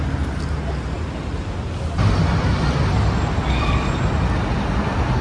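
Street ambience: a steady low rumble of traffic with faint voices of passers-by. The level steps up about two seconds in.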